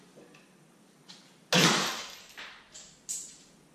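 Chain and hook rig on an engine hoist lifting a diesel cylinder head: a loud, sudden metallic clang about halfway through that rings out for about a second, then two smaller clanks.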